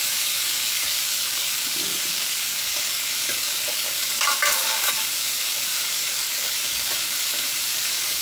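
Chicken pieces sizzling steadily as they brown in a frying pan. A short run of clinks about halfway through.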